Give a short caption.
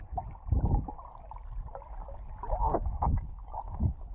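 Muffled underwater water noise, gurgling and rushing against a camera held below the surface.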